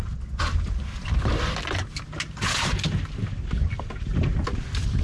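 Low rumble of wind and water around a small fishing boat on open water, with scattered knocks and two short bursts of hiss, about a second and two and a half seconds in.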